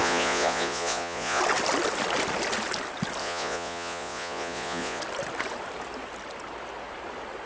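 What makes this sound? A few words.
stream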